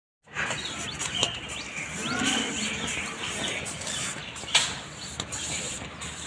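Dead silence for under a second, then faint outdoor ambience with small birds chirping in short repeated calls and a few scattered light clicks.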